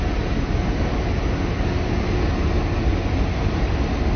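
Steady low rumble of wind buffeting the microphone over open water, with the drone of an engine underneath.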